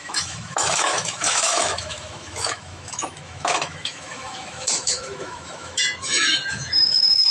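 A car tyre and its steel wheel rim handled and worked by hand: irregular scrapes, knocks and metal clinks. Near the end comes a single high squeak lasting about a second.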